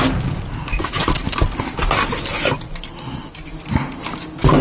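Irregular clatter of short clicks and knocks, with a heavier, louder thump just before the end.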